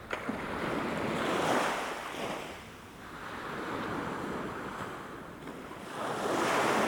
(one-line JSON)
{"title": "Scarborough, UK - Summer, North Bay, Scarborough, UK", "date": "2012-07-07 06:00:00", "description": "Binaural field recording, waves washing upon the shore", "latitude": "54.29", "longitude": "-0.41", "timezone": "Europe/London"}